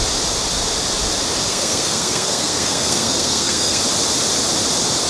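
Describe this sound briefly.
Steady outdoor hiss, strongest in the high register.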